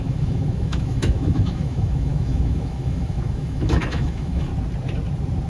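Hands working a joint in HO-scale flex track: a sharp click at the very start, then a few faint clicks and light handling sounds of small metal track parts, including a short cluster of clicks near the end, over a low room hum.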